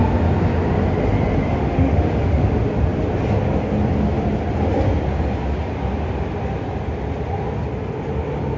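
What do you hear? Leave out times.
SEPTA Market-Frankford Line M-4 elevated train pulling out and accelerating.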